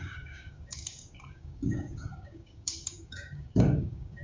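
Light clicks and taps, about one a second, as pieces of chopped walnut are picked from a small metal bowl and dropped into a glass jug.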